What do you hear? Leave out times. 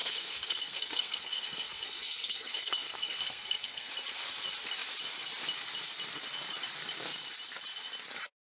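Kicksled runners hissing and scraping over snow as dogs pull the sled along, with a constant fine rattle and clink from the moving sled.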